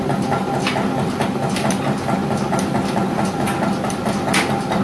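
Homemade stovetop Stirling engine turning a 12-inch five-blade fan: a faint, fast, even mechanical ticking as it runs, with an occasional sharper click.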